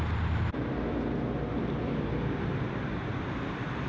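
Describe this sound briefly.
Steady freeway traffic noise: a continuous rumble of vehicle engines and tyres.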